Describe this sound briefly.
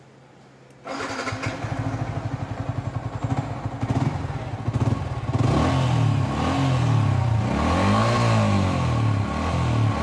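Yamaha R15's single-cylinder four-stroke engine, with its stock exhaust, running at idle.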